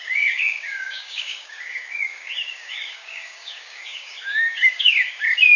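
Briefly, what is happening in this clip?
Wild birds chirping and twittering in many short, quick calls.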